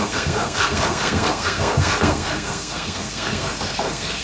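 Balsamic glaze reducing on high heat in a skillet, sizzling and bubbling: a steady hiss with many small irregular pops.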